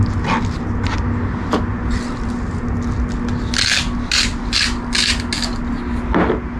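Hand-twisted salt grinder cracking salt crystals in about five quick grinding strokes, then a single sharp click near the end.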